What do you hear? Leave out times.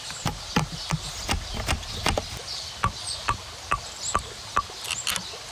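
Batoning.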